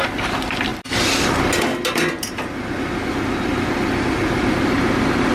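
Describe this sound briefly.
Hot oil sizzling steadily as battered pieces deep-fry in a stainless wok.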